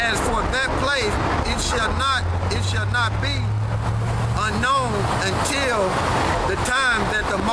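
A man's voice talking loudly throughout, and beneath it the low engine hum of a passing truck from about two to four and a half seconds in.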